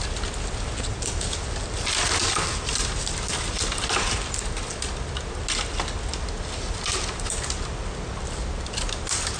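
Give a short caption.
Light footsteps and small twig snaps on the forest floor.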